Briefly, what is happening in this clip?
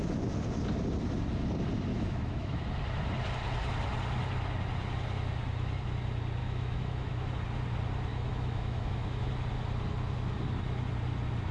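Wind rushing over the microphone while riding a 2021 Yamaha XSR900 motorcycle.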